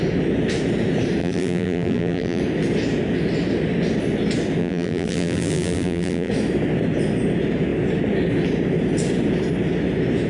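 Marker writing on a whiteboard: short, irregular strokes and faint squeaks over a steady low room rumble.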